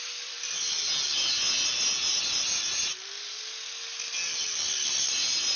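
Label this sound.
angle grinder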